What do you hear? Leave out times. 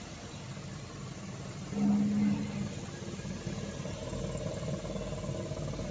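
Coil nail welding machine running with a steady, dense mechanical noise.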